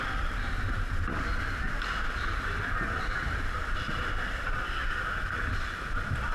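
Hockey rink ambience: a steady hall noise with low rumble, broken by a few short sharp knocks about one and one and a half seconds in.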